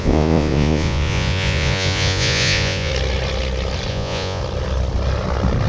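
de Havilland Chipmunk and Miles Magister, both with four-cylinder de Havilland Gipsy Major piston engines, droning steadily as they fly past in formation. Their engine and propeller noise swells into a rushing sound about one and a half to two and a half seconds in.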